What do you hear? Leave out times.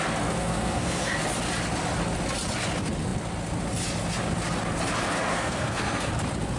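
Continuous loud engine rumble and street noise, with scattered knocks and clatters.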